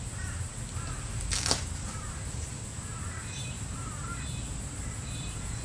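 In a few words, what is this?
bird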